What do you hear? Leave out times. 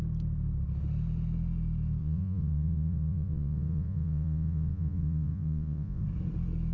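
Mitsubishi Lancer Evolution VIII's turbocharged four-cylinder engine heard from inside the cabin while driving at low revs, its pitch falling and rising as the throttle changes.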